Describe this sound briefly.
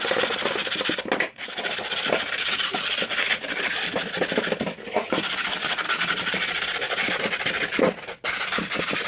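Silicon carbide abrasive paper rubbed by hand over the rusted steel of a locking pliers.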